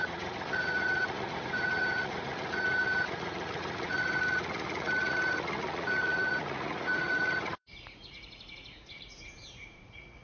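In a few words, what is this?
reversing beeper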